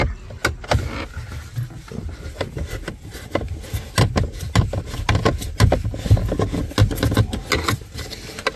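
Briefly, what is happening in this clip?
A screwdriver and hands working the screws out of a car's dashboard trim.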